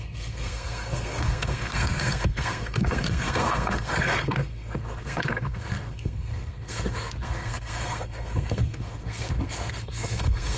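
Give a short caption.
Microfiber towel rubbing and wiping over a plastic truck dashboard.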